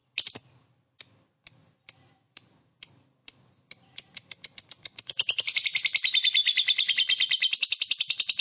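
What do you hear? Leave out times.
Lovebird calling.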